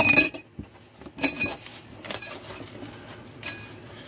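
Drinking glasses clinking against each other as they are handled in a cardboard box: a quick cluster of ringing clinks at the start, then single clinks spaced out through the rest.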